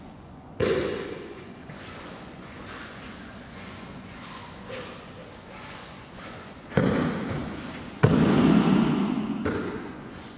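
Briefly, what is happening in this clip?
Aikido breakfalls on foam puzzle mats: several heavy thuds of bodies and slapping hands landing.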